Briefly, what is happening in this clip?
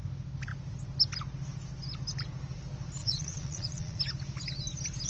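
A group of otters chirping and squeaking.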